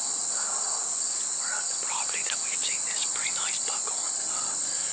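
Steady, high-pitched chorus of crickets, with a single sharp click about halfway through.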